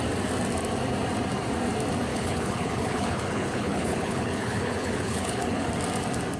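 A vehicle on the move: a steady rush of road and engine noise that drops away shortly before the end.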